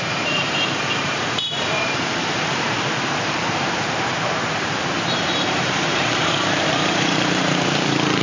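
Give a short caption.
Steady street traffic of many motor scooters and motorbikes riding past, their small engines running.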